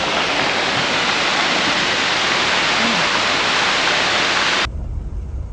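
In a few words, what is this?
waterfall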